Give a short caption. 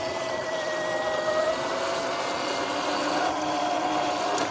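Sur-Ron X electric dirt bike's motor and drivetrain whining while being ridden.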